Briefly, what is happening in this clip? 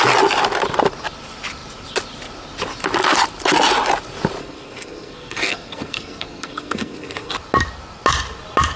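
Irregular crunching and cracking.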